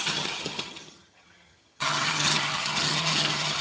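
Model train running on its track: a small electric motor's steady hum with wheel rattle. The sound fades almost to silence in the first second or two, then cuts back in abruptly about halfway through.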